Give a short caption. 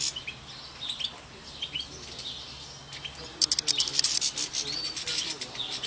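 A flock of European goldfinches twittering in short chirps, over the dry crackling and rustling of thistle heads as the birds feed on them.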